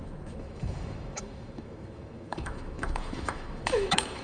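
Table tennis ball clicking off the bats and the table in a fast rally that starts about halfway in, about three hits a second.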